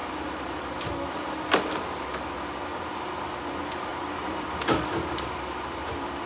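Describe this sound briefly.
Tigercat 234B knuckleboom log loader's diesel engine running steadily as it swings a grapple of pine logs, with about five sharp knocks of logs clunking against one another and the stack.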